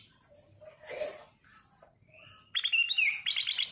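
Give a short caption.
Ruby-throated bulbul (kutilang emas) singing.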